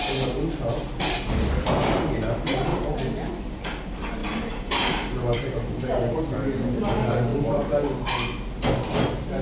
soundmap: köln/ nrw
mittagszeit in der gastronomie zikade, geräusche von geschirr, besteck, gesprächsfetzen, hintergrundmusik
project: social ambiences/ listen to the people - in & outdoor nearfield recordings
kurfuerstenstr, zikade, June 2008